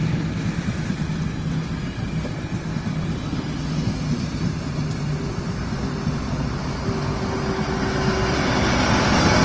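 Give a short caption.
Empty freight flat wagons rolling past on the rails: a steady rumble and hum with a few sharp knocks.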